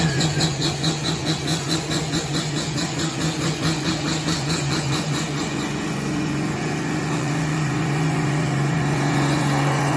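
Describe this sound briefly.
Ford 8600 tractor's diesel engine working under heavy load as it drags a weight-transfer sled.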